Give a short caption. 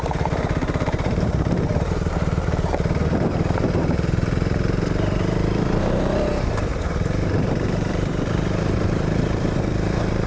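KTM Duke 390's single-cylinder engine running under way.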